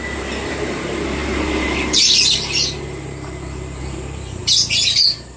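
Lovebirds calling: two short bursts of high-pitched chattering, one about one and a half seconds in and another near the end.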